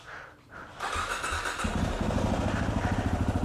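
Yamaha WR250R single-cylinder dirt bike engine being started: a brief crank about half a second in, then it catches and runs at idle with a quick, even beat.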